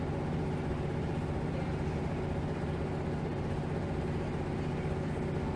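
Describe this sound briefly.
Scania L94UB bus engine running loudly, heard from inside the saloon as a steady, deep engine note.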